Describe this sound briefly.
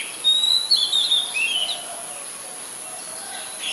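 Oriental magpie robin singing: a run of varied, clear whistled phrases that change pitch quickly, in bursts with short pauses.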